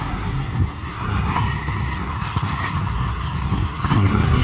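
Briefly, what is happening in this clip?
Kubota M6040SU tractor's four-cylinder diesel engine running under load as the tractor pushes soil and brush with its front blade. The engine is steady throughout.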